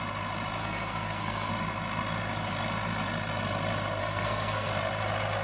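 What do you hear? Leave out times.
Belarus MTZ-82 tractor's four-cylinder diesel engine running steadily while pulling a plough through frozen ground.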